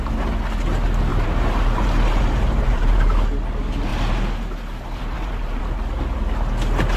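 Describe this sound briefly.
Steady low drone of the outrigger boat's engine.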